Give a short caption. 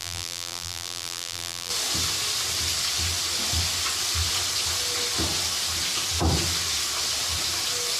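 Food frying in hot oil in a pan, a steady sizzle, with occasional knocks of a utensil against the pan.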